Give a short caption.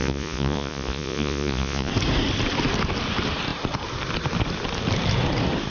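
Waterfall pouring straight onto the camera.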